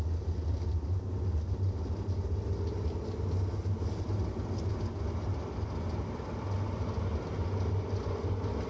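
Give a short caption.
Steady low road rumble of a car being driven, heard from inside the cabin.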